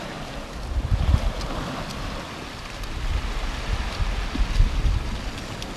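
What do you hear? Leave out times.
Sea surf breaking and washing against the rocky shore, rising and falling in irregular surges. Wind rumbles on the microphone throughout.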